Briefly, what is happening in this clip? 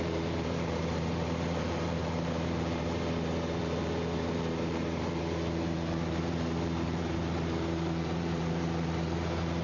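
Cessna 172's piston engine and propeller running steadily at an even pitch, heard from inside the cabin.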